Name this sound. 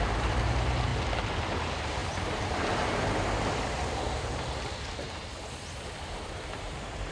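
road traffic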